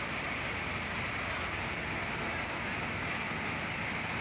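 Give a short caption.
Steady engine noise from fire trucks running while parked at a fire scene, one with a hose coupled to its pump panel.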